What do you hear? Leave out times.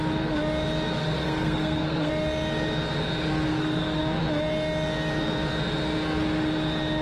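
Shapeoko CNC router's spindle running at speed as its bit mills a circular pocket into a hardwood block: a steady whine of several held tones over the hiss of cutting.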